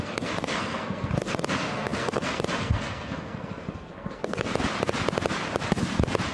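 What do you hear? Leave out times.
Aerial fireworks display: a dense, continuous crackling of many shells and effects, punctuated by frequent sharp bangs.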